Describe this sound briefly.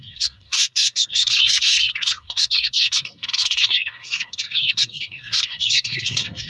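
A flock of budgerigars chirping and chattering, a busy warble of quick high notes that comes in bouts with short lulls between them.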